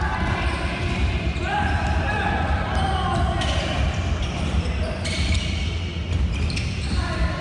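Basketball bouncing on a hardwood gym floor during play, with scattered thuds and players' calls echoing in the large hall.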